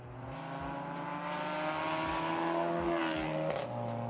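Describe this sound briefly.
Porsche Macan 2.0T's turbocharged four-cylinder engine through a valvetronic catback with catless downpipe, accelerating hard in several flyby runs. The note climbs through each gear and drops sharply at each upshift, with loud rushes as the car passes close.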